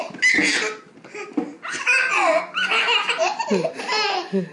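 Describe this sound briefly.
A baby laughing in repeated bursts, with short breaks between them.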